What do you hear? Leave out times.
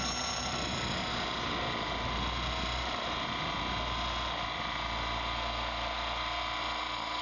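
Align T-Rex 550 electric RC helicopter heard from on board: a steady whine of the brushless motor and drive gears over the drone of the rotor blades, its pitch wavering slightly, with a low rumble of wind that swells and fades.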